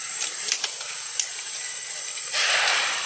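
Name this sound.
ambience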